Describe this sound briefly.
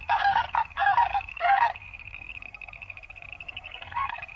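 A steady chorus of boreal chorus frogs, each call a short rising trill, with loud bursts of rattling, honking calls from sandhill cranes over it.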